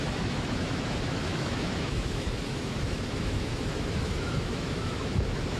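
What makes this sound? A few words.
wind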